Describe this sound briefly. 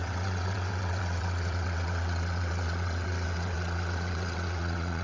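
Heavy diesel engine of a pulling vehicle running loud and steady at a held speed.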